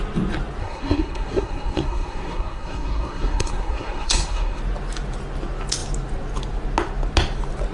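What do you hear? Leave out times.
Close-miked biting and chewing of smoked Chinese loess clay: dry, sharp crunches and cracks at irregular intervals, over a steady low hum.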